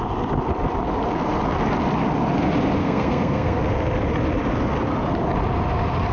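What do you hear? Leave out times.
Steady wind noise on a GoPro microphone at downhill speed, over the rumble of freebord wheels rolling on asphalt.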